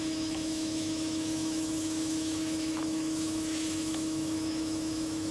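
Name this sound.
vacuum blower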